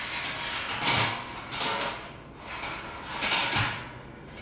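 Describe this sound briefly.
Stainless steel parts of an Anvil Foundry all-in-one brewing kettle being handled: the lid and the grain basket knocking and clattering against the kettle.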